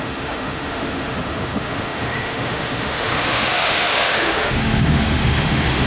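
Steady road and engine noise heard from inside a moving vehicle. About three to four seconds in, a truck passing close by brings a rush of noise that swells and fades, and a deeper engine rumble sets in near the end.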